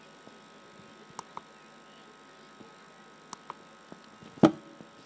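A faint steady hum with a few small scattered clicks, and one loud sharp knock near the end.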